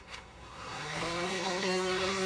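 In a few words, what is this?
orbital sander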